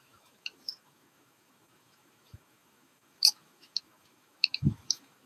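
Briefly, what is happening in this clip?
Scattered faint clicks and a few soft low thumps from the headphones and recording device being handled.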